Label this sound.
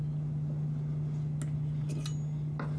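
metal tools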